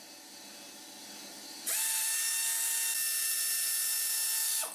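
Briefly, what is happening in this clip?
Power ratchet spinning out the Torx bolts that hold a Mercedes 722.6 transmission's valve body.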